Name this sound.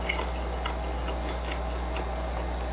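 chewing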